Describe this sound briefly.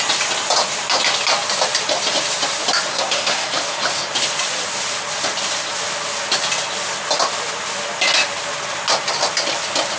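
Egg fried rice sizzling in a wok over a gas flame, with a steady hiss of frying. A metal ladle scrapes the wok and strikes it in sharp, irregular clanks, several of them in quick clusters.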